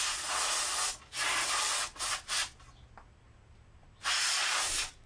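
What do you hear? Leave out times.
Compressed-air blow gun on a shop air hose blowing dust out of a desktop computer case.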